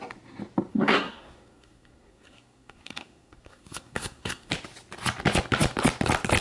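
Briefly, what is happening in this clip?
A deck of oracle cards being shuffled by hand. A few scattered flicks and slides come first.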